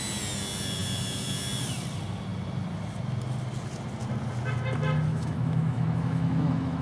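Washing machine drive motor running with a high whine that dips slightly in pitch and then cuts off about two seconds in. A low steady hum carries on, growing a little louder toward the end.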